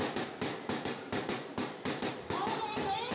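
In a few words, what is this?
clapping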